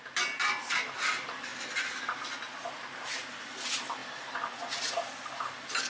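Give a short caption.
Ceramic ramekins set down on a perforated stainless-steel steamer rack: a series of clinks and knocks.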